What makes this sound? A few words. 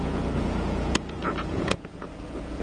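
car engine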